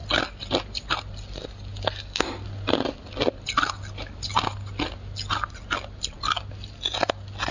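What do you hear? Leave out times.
A person biting and chewing a round disc of frozen ice: a dense, irregular run of sharp cracks and crunches, with a steady low hum underneath.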